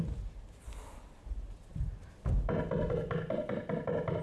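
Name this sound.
door knock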